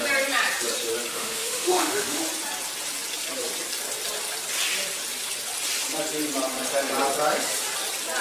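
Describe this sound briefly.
Steady rush of running water, with people talking at intervals over it.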